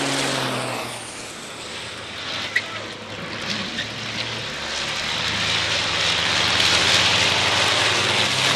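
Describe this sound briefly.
Diesel engines of racing trucks passing one after another at speed. Each pass swells and fades, and the engine pitch steps and glides up and down.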